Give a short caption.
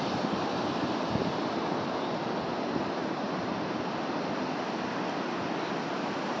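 Ocean surf breaking on the beach, a steady even wash of waves.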